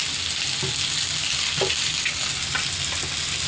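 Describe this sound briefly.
Masala-coated sand whiting (kelangan) pieces shallow-frying in a little oil in a flat pan, a steady sizzle. A few light clicks run through it.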